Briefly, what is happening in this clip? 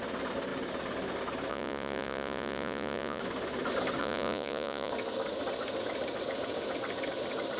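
Green Steam Engine piston engines running with a rapid, steady mechanical clatter of valves and pistons.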